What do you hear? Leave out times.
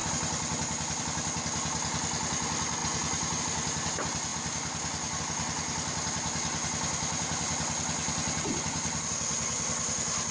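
Large band saw running steadily while a log is fed through its blade, a constant machine hum with a high whine over it.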